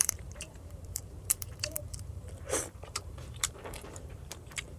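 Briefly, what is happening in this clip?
Close-miked eating by hand: chewing and crunching of fried fish and rice, with many short irregular crunches and mouth clicks, thicker in a few bursts.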